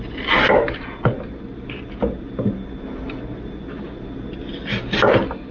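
Light knocks and clatters of things being handled and set down, with two louder ones about four and a half seconds apart.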